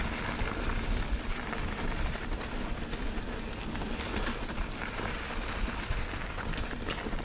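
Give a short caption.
Mountain bike tyres rolling over a dirt trail with a constant crackle, under steady wind rush and low rumble on an action camera's microphone.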